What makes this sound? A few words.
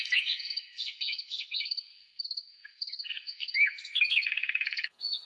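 birds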